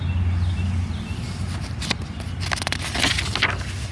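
A page of a picture book being turned: a crisp paper rustle with a few sharp clicks, about two to three and a half seconds in.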